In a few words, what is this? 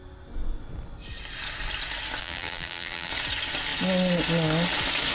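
frying meat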